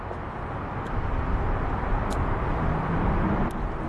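Outdoor background noise with a low rumble, like distant traffic, growing louder about a second in, with a few faint clicks.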